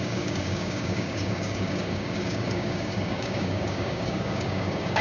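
Vermicelli-batter pancakes frying in ghee on a tawa over medium flame: a light crackling sizzle over a steady low hum, with a short scrape about five seconds in.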